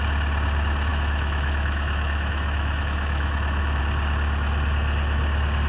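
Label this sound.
skid steer engine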